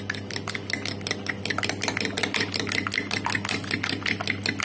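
A fork beating eggs in a ceramic bowl, clicking against the bowl in a quick, even rhythm several times a second.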